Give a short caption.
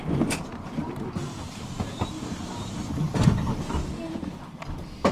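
Inside a city bus while passengers board: background voices with scattered knocks and rattles of luggage and fittings.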